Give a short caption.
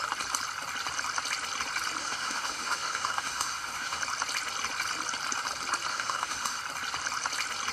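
Steady bubbling and splashing of aquarium water from an air-driven filter, with a constant stream of tiny bubble pops.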